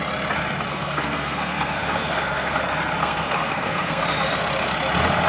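Massey Ferguson 385 tractor's four-cylinder diesel engine running steadily under load while it drives a rotavator tilling the field. It grows louder as the tractor comes closer, with a jump in the low rumble about five seconds in.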